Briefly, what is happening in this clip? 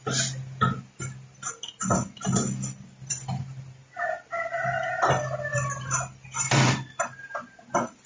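Scattered clicks and knocks of hand tools being picked up and a screwdriver worked against a metal amplifier chassis.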